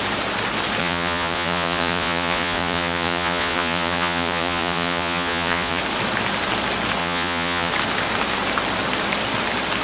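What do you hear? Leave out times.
Steady rain falling, mixed with the light scattered crackle of a wood fire burning in a fireplace.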